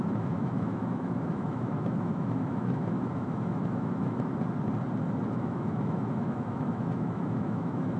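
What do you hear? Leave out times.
Steady in-flight cabin noise of a Boeing 777-300ER, heard from a window seat: an even rush of airflow and the drone of its GE90 engines, deep and unchanging.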